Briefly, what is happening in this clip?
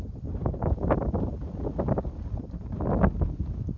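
Wind buffeting the microphone in irregular gusts: a low rumble with crackling, over a faint, steady high hiss.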